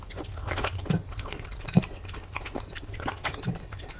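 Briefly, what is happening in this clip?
Close-miked chewing and wet mouth sounds of a man eating rice and curry with his fingers. Irregular smacks and crisp clicks run throughout.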